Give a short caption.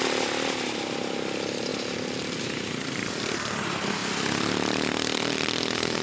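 Racing ride-on lawnmower engines running at speed as the mowers pass by one after another.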